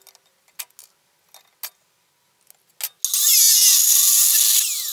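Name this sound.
chop saw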